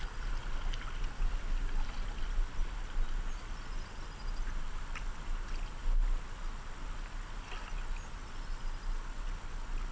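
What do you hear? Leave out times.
Kayak paddling on a river: uneven splashes from the paddle blades and water gurgling along the hull, over a steady low rumble.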